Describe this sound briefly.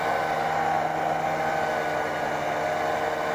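Snowmobile engine running at a steady pitch while the machine drives through snow.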